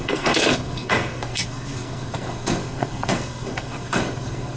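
Scattered metal clicks and taps of a screwdriver and small parts being handled on the top of a Bosch GSH 11 E demolition hammer as a lock nut is fitted during reassembly. The loudest clatter comes about half a second in, followed by five or so sparser ticks.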